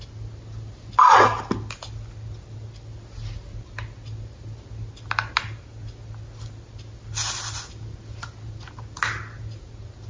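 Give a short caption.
Small plastic toy containers being handled, with sharp clicks and knocks of their lids and cases.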